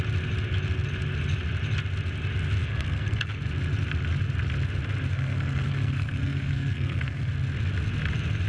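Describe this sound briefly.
Dirt-track racing pickup truck's engine running hard at racing speed, heard on board, a loud steady drone with wind and track noise over it.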